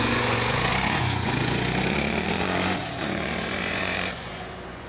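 Honda XR Tornado 250's single-cylinder four-stroke engine accelerating away. Its note breaks and drops twice, about one and three seconds in, then fades sharply a little after four seconds as the bike moves off.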